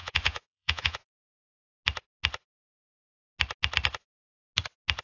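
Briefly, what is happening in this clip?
Computer keyboard typing in quick bursts of keystrokes, with silent pauses between the bursts.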